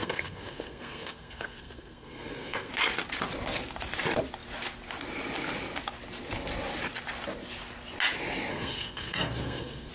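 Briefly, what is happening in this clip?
Milling machine running with its cutter machining the edge of a 6061 aluminum plate.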